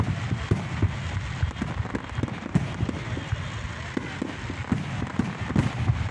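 Fireworks display: a dense barrage of explosions, many sharp bangs a second over a continuous crackling rumble.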